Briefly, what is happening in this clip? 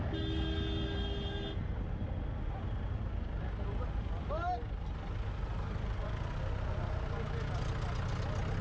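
Busy outdoor fair din: a steady low rumble of vehicle engines under crowd chatter.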